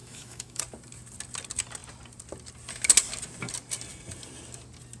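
Plastic wire connectors and a bundle of cables clicking and rustling against a laser printer's sheet-metal frame as they are pulled through a hole, in irregular small clicks with a sharper knock about three seconds in, over a faint steady low hum.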